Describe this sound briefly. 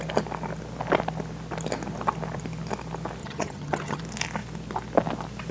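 Close-miked wet chewing and mouth sounds of eating very soft, custardy French toast with whipped cream.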